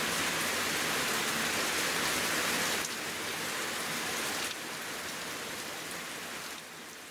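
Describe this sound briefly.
Torrential rain drumming on a tent's thin fabric, heard from inside the tent, a dense steady downpour.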